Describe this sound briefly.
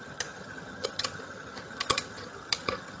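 Steel lock pick clicking irregularly against the pins of a euro-profile cylinder held under tension.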